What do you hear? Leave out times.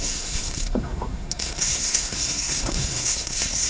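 Multiplier boat reel being cranked in runs, its gears and ratchet clicking.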